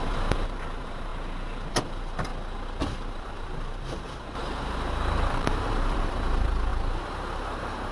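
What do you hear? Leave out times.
Truck engine and road noise heard from inside the cab: a steady low rumble.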